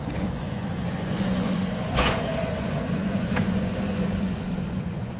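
A vehicle engine idling steadily. About one and a half seconds in there is a sharp clank that rings on for about a second, with a lighter click a little later.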